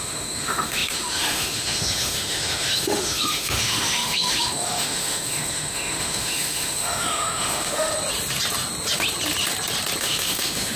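Birds chirping with scattered short calls, mixed with light clicks and crackles of fresh betel leaves being folded by hand.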